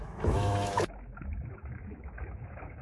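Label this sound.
electric motor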